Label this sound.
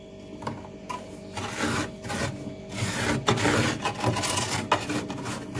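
frost scraping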